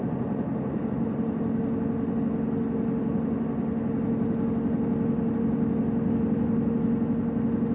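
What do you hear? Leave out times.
Cabin sound of an MCI D4500CL coach cruising on the freeway: its Cummins ISM inline-six diesel runs with a steady drone over road noise.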